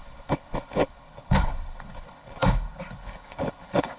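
Two sharp snaps about a second apart as the plastic retaining clips of a BMW E39 rear door panel pop loose under a pry tool, then a couple of lighter clicks near the end.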